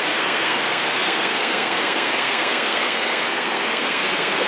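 Hurricane wind and rain: a steady rushing hiss that does not let up, from gusts strong enough to bend the palms flat.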